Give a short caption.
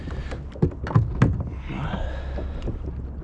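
Wind buffeting the microphone and water slapping against a small boat's hull, with scattered sharp knocks and clicks from fishing rods and gear being handled aboard.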